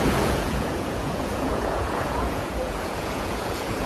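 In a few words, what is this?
ocean waves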